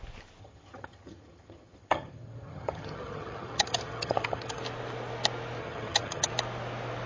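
A sharp click about two seconds in, then a ceiling exhaust fan starts up: its motor hum and rushing air build within about a second and then run steadily, with scattered light ticks on top.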